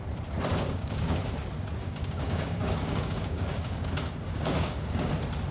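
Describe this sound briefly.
Onboard sound of a Scania N230UD Optare Olympus double-decker bus: its five-cylinder diesel engine drones steadily while the bodywork and fittings rattle and click.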